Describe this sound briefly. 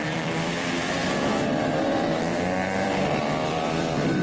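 Yamaha F1ZR single-cylinder two-stroke racing engines revving hard, the pitch rising and falling over and over as bikes accelerate, shift and pass, with several engines overlapping at times.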